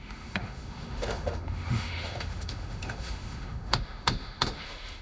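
Hammer blows on the front wheel hub of a 2020 Nissan Rogue, metal on metal, tapping the hub off the steering knuckle. A few lighter taps come first, then a quick run of about four sharp, ringing strikes about three and a half seconds in.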